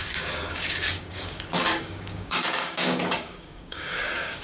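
Wet plastic cassette-recorder casing parts being scrubbed and handled in soapy water, with a soft rubbing sound and three short, sharp sounds about two to three seconds in.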